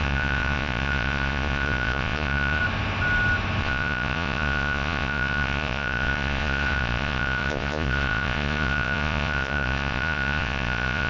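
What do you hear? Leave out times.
Backup alarm beeping steadily at an even pace over a heavy diesel engine running, as a John Deere 3156G tracked log loader travels along a lowbed trailer deck; a few short knocks sound along the way.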